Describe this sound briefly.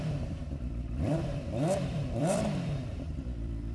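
Benelli 600i's 600 cc inline-four engine idling through its stock under-seat twin exhaust.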